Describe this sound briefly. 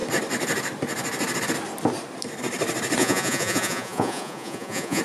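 3B graphite pencil hatching on drawing paper: rapid scratchy strokes that come and go in short runs, with a few sharper ticks.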